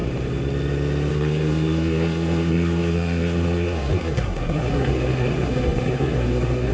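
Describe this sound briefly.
Kawasaki Z900RS inline-four motorcycle engine through its stock exhaust, heard from the rider's seat while riding. The note climbs as the bike pulls through the gears, with brief breaks at the upshifts.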